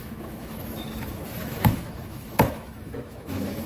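Two sharp knife chops into a fish on a thick round wooden chopping block, about three-quarters of a second apart, over steady low background noise.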